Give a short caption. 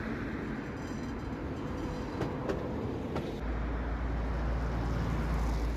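Vintage trams rolling past along the track one after another, their wheels rumbling on the rails with a few sharp clicks.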